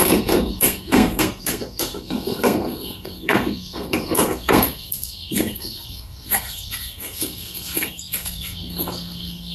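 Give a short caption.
Hand ratchet and socket clicking in short, irregular runs, with taps of the metal tool, as rusted fasteners are worked loose.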